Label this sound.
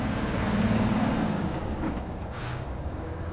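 car horn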